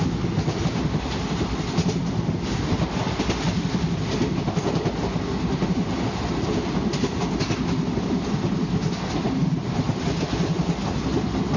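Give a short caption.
Indian Railways express passenger coaches running at speed, heard from the open coach doorway: a steady, loud low rumble of wheels on the track, with irregular clicks and clatter from the rail joints.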